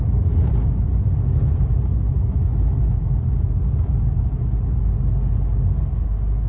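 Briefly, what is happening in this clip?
Inside a Mercedes-Benz taxi cruising along an open road: a steady low engine drone with road and wind noise.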